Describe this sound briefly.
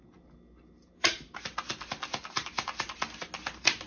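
A deck of tarot cards being shuffled by hand.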